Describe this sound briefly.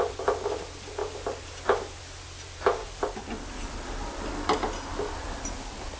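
Flathead screwdriver backing a screw out of a steel axe bracket on a jeep body.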